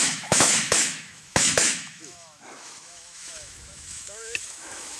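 About five shotgun shots fired in quick succession within two seconds at a flushed rooster pheasant, each a sharp crack with a short echo.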